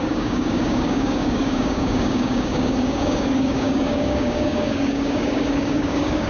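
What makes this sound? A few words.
electric locomotive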